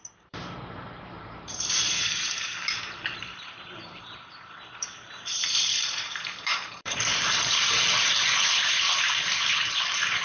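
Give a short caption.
Kitchen cooking sounds in a string of short clips that start and stop abruptly, mostly a steady hiss such as running water or food frying in a pan.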